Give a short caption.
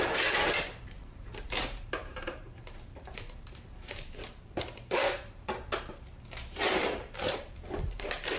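Flathead screwdriver prying a perforated steel grill off a plastic speaker cabinet: irregular metallic clicks, scrapes and rattles, with several louder clanks spread through.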